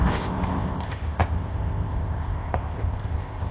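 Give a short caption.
Steady low wind rumble on the microphone out on open water, with a few faint small clicks.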